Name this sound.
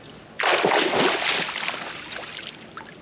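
water splash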